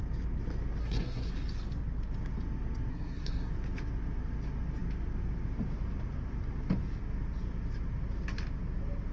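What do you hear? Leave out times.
Highway coach's engine idling, heard from inside the passenger cabin as a steady low rumble, with a few light clicks here and there.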